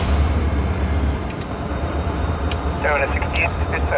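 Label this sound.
air brakes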